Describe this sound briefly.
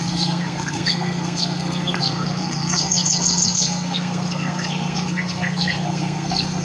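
Birds chirping.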